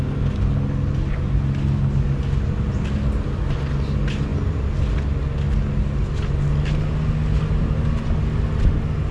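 An engine running at a steady low hum, holding the same few pitches throughout, with faint scattered ticks above it.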